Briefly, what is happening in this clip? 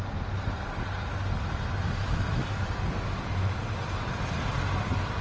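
A First Great Western diesel multiple unit passing on the railway, its underfloor diesel engine giving a steady low drone that swells and eases slightly.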